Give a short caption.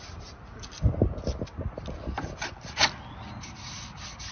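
Small hand block plane shaving wood: short rasping strokes of the blade across a wooden window sash, coming in several quick bursts, as a glued-in Dutchman patch is trimmed flush.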